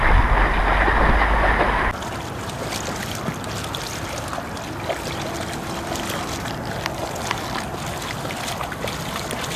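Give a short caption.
A large flock of waterfowl calling, many voices at once in a dense continuous chatter.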